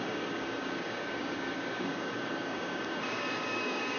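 Takisawa TC-4 CNC lathe running: a steady mechanical hum with several high whining tones, which shift pitch about three seconds in.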